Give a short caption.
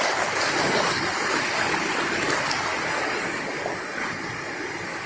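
Creek water rushing and splashing over rocks at a small waterfall.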